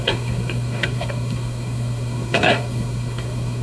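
A steady low hum with a few small clicks and ticks over it; the loudest click comes a little past the middle.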